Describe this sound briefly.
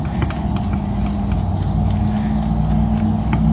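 Fork stirring thick pancake batter in a glass measuring cup, with irregular light clicks of the fork against the glass over a steady low hum.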